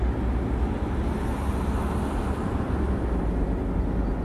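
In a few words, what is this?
vehicle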